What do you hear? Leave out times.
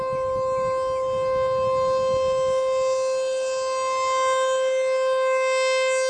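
ASC T-128 outdoor warning siren sounding the steady Alert signal.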